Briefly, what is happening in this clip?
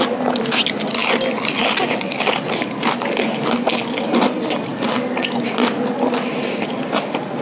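A person chewing crispy fried gobi 65 (battered cauliflower) close to the microphone, with many irregular sharp crunches over the chewing.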